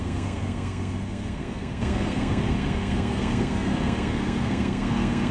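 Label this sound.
construction machinery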